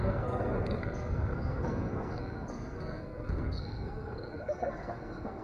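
Volleyball thudding on the wooden floor of a large, echoing sports hall, one hit soon after the start, over a hall ambience that slowly fades, with faint distant voices.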